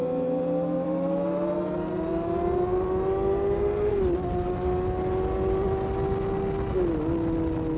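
Suzuki GSX-R sportbike's inline-four engine pulling hard under acceleration, its pitch climbing steadily, then dropping sharply at an upshift about four seconds in and again near the end, where it eases off slightly. Wind rush sits under the engine.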